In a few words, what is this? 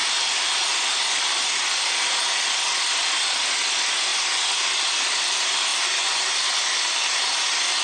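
steel frame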